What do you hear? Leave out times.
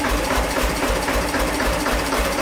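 Small vintage stationary engine starting.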